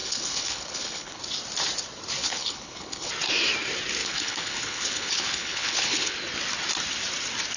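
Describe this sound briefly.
Blackberry bramble rustling and crackling faintly as berries are picked off by hand.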